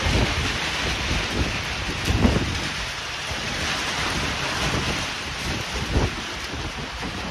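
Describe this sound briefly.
Heavy rain with gusting wind buffeting the phone microphone, typhoon weather.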